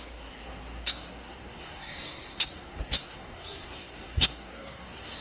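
Caged red siskin giving two short falling call notes, one about two seconds in and a longer one near the end. Several sharp clicks from the cage come between them as the bird moves on the perch.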